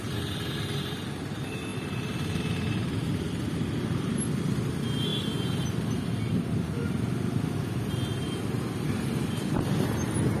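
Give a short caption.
Road traffic noise heard while travelling along a road: a steady rumble of engines and tyres.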